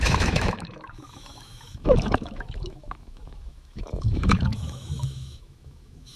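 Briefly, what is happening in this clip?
A diver breathing through a scuba regulator.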